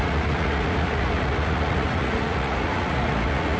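Daewoo diesel railcar standing at the platform with its diesel engines idling: a steady rumble with a faint constant hum over it, waiting at a signal.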